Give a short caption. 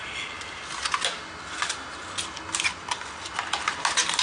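Hands opening a cardboard box and handling what is inside: scattered clicks, scrapes and rustles of cardboard and plastic packaging.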